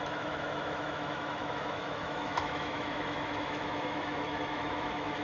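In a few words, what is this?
lathe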